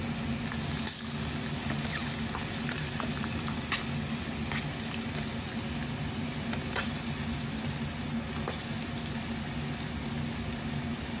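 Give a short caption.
Battered prawns deep-frying in hot oil: a steady bubbling sizzle with a handful of sharp pops, over a steady low hum.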